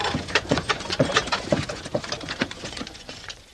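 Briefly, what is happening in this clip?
Bullock carts rolling, with a dense, irregular clatter and knocking of wooden wheels, axles and loads.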